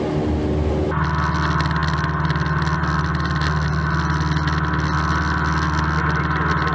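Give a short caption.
A single-engine Cessna light aircraft's piston engine and propeller droning steadily, heard from inside the cabin.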